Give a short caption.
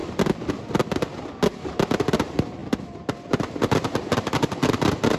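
Firecrackers packed inside a burning Dussehra effigy going off in a dense, rapid crackle of sharp pops.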